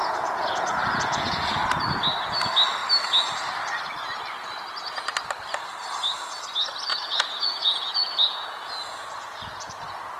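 Distant roar of a Boeing 747's four jet engines, fading steadily as the aircraft moves away. Over it a bird chirps repeatedly in quick short runs.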